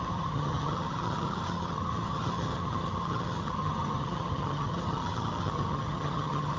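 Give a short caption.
Two-stroke TaG racing kart engine at race speed, heard onboard.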